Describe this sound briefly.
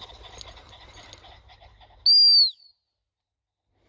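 Two blasts on a high-pitched gundog whistle.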